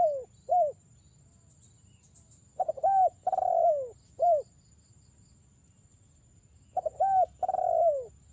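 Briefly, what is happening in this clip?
Spotted dove cooing.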